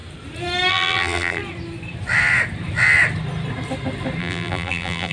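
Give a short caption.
Farmyard animal calls.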